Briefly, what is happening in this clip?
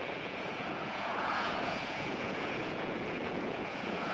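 Boeing 737-800's twin CFM56-7B turbofan engines at low thrust.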